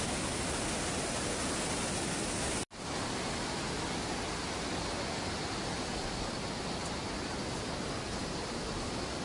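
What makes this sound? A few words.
noise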